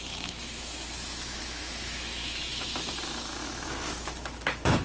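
Freshly poured blue raspberry Warheads soda fizzing in a shot glass: a steady soft hiss of bubbles. About four and a half seconds in, a single sharp knock.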